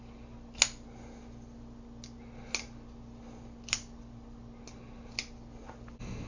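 A few sharp, faint clicks from an Amare Field Bro axis-lock folding knife being worked in the hand just after reassembly, the blade and lock snapping as it is opened and closed; the clearest click comes about half a second in.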